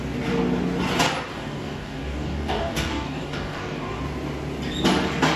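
Compact wheel loader's engine running steadily as it drives up the barn alley with its feed-pushing blade, with several sharp metallic clanks, the loudest pair near the end.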